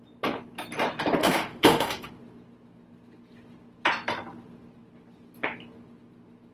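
Kitchenware being handled: dishes and utensils clattering for about two seconds, then two single sharp knocks a little more than a second apart as things are set down.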